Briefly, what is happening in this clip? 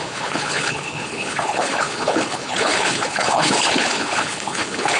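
A German shorthaired pointer wading in a shallow creek, the water splashing and sloshing faintly and irregularly around its legs as it moves.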